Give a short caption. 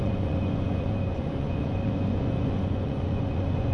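Cessna Grand Caravan 208EX's single PT6A turboprop engine and propeller, heard inside the cockpit as a steady drone with a thin high whine during a descending approach.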